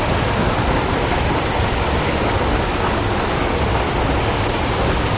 Following the process from stone to pebbles to sand alongside the Marecchia river. What is crushed by a huge lithoclast in the first place is fine grain at last.